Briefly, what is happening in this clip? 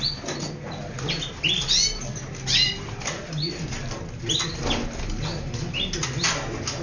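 Caged finches and canaries chirping in short, rising and falling calls, many in quick succession, with wings fluttering as they flit about the cages.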